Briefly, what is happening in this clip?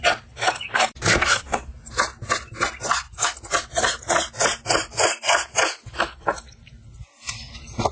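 Knife slicing red onion and tomatoes on a wooden chopping board.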